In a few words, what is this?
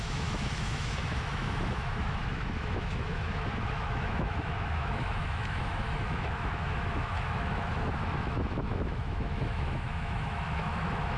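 wind noise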